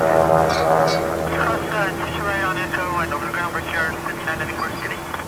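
Boeing 787's GE GEnx turbofans running at low power as the airliner rolls slowly along the runway: a steady hum with a whine that is loudest about half a second in.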